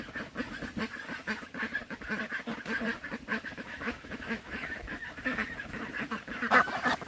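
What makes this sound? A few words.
duck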